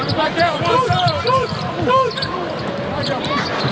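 Basketball shoes squeaking on a hardwood court: many short squeaks, each rising then falling in pitch, one after another, over the murmur of an arena crowd.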